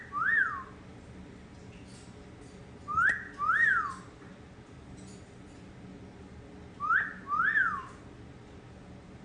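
Amazon parrot whistling a two-note wolf whistle three times, about three and a half seconds apart: the first note sweeps up, the second rises and falls.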